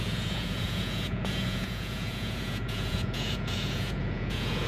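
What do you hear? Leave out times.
Gravity-feed compressed-air spray gun hissing as it sprays epoxy primer, the spray cutting off briefly several times as the trigger is let go.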